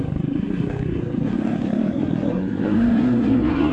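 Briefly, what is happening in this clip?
Motocross bikes running on the track, their engines revving up and down over and over. Several engines are heard at once, their pitches rising and falling across each other.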